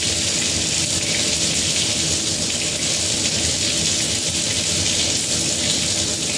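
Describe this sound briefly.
Kitchen faucet running a steady stream of water into the sink basin, an even, unbroken splashing.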